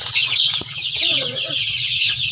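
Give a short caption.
A flock of young white chickens peeping and clucking continuously, with many short high chirps.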